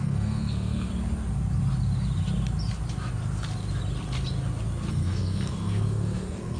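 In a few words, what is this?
animal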